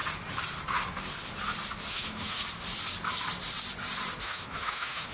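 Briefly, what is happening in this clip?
Stiff-bristled scrub brush on a long handle scrubbing wet ceramic wall tiles in quick back-and-forth strokes, with a few short pauses.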